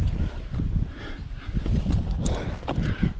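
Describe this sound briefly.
Rubbing, scraping and irregular knocks and clicks from a climber's hands, shoes and gear against the granite, picked up by a helmet-mounted camera, over a low rumble that rises and falls.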